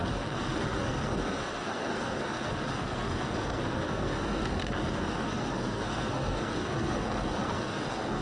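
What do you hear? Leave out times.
Steady hiss of tyres on a rain-soaked road and falling rain, heard from inside the cabin of a moving 1998 Toyota 4Runner.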